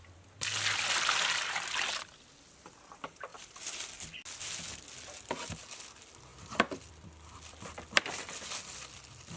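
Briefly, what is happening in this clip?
Small knife peeling the rind off a breadfruit: scattered scraping strokes and sharp clicks as the blade cuts the skin and knocks on the board.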